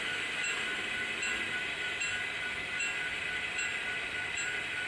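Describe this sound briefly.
Model passenger train running along the layout track.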